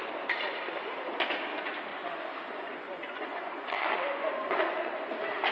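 Ice hockey play: a steady hiss of skates on the ice, broken by several sharp clacks of sticks and puck, with voices in the background.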